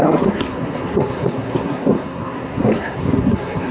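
Wind buffeting an outdoor microphone, with a brief burst of voices at the start and a few short scattered vocal sounds after.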